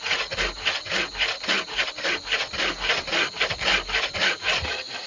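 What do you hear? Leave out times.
Frame (buck) saw with a wooden frame cutting through a mossy log in rapid, even back-and-forth strokes.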